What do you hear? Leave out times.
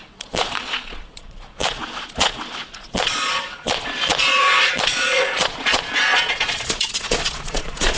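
CZ Shadow 2 pistol fired in quick pairs and strings of shots.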